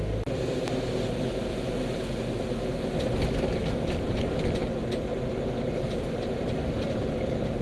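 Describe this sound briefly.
Engine of a small vehicle running steadily while it drives along a road.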